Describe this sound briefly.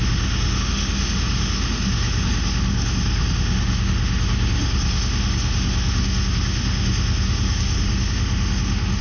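Vladimirets T-25A2 tractor's two-cylinder air-cooled diesel engine running steadily while the tractor pulls a wheel rake through cut hay.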